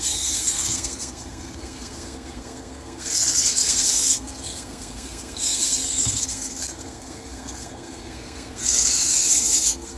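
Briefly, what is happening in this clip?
Marker tip scratching across paper as a robot arm writes letters.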